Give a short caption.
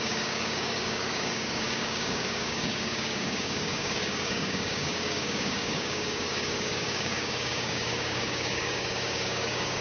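Motor-driven pressure sprayer running steadily, a constant machine drone under the hiss of the spray jet from the lance.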